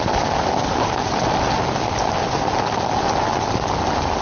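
Heavy rain falling steadily: a constant hiss dotted with many small drop impacts.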